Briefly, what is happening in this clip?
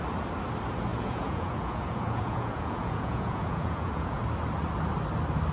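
A motorcycle engine running, growing louder as the bike approaches through a covered car park.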